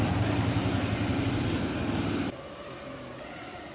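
A motor vehicle engine running close by, a steady low drone, which stops abruptly about two and a half seconds in, leaving faint street background.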